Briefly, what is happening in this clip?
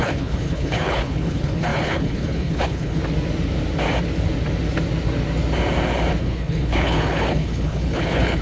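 Timex T618T clock radio's FM tuner being stepped up the band.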